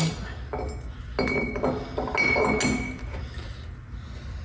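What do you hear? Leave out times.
Steel parts of a Powertrax Lock-Right drop-in locker clinking against each other and the differential case half as they are fitted together.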